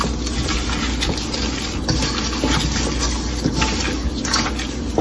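Gloved hands rubbing and kneading seasoned raw chicken leg quarters in a stainless steel bowl: faint wet squishing and rubbing with a few light clicks.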